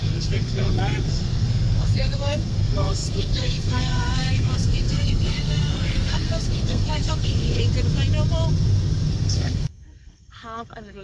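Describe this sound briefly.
Steady low road and engine rumble inside a moving car's cabin.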